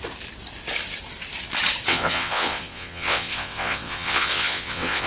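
Feet pushing through dense, dry undergrowth: dry twigs snapping and crackling and stems brushing past in irregular cracks and rustles, loudest about two seconds in and again a little after four seconds.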